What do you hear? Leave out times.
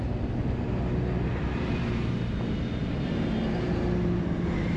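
A line of large farm tractors driving past one after another, their diesel engines running and big tyres rolling on the road. The engine note rises and falls as each tractor approaches and goes by.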